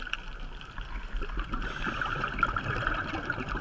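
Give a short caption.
A scuba diver breathing underwater through a regulator, with bubbling and gurgling water throughout.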